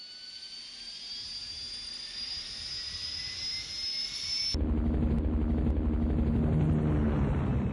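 Jet engine spooling up, a rising whine over a rushing hiss, then about four and a half seconds in cutting abruptly to a loud, low, steady rumble of full power.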